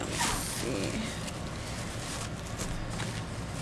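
Zipper on a black diaper backpack being drawn open, with the rustle of the bag being handled.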